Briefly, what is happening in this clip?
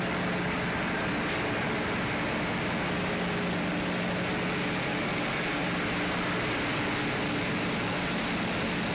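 Plastic film washing line running: a steady drone of motor-driven paddle drums turning in the wash tanks, with a constant low hum and water churning.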